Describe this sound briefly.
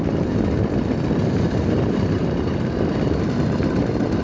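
Bikeberry 66cc two-stroke bicycle engine kit running steadily as the motorized mountain bike is ridden along.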